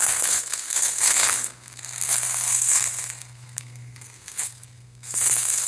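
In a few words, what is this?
footsteps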